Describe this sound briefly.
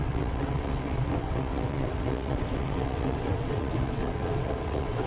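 Western Maryland 1309, a 2-6-6-2 Mallet steam locomotive, working hard at the head of a passenger train.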